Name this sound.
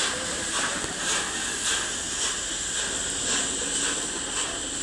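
train carriages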